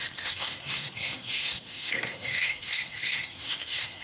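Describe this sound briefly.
A knife scoring pearl spot (karimeen) fish for frying.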